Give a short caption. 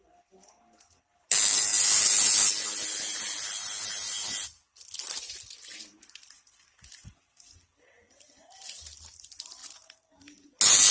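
Tattoo machine buzzing in five separate runs.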